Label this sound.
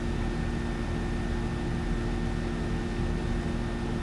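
hum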